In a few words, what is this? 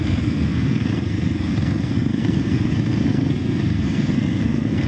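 motorcycle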